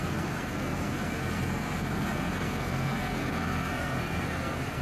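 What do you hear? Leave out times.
Case IH Farmall 95C tractor's diesel engine running steadily while the tractor works the front-loader manure grapple.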